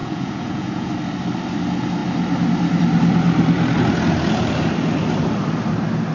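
A distant engine droning steadily, growing louder to a peak about three and a half seconds in and then fading, as a motor vehicle or aircraft passes.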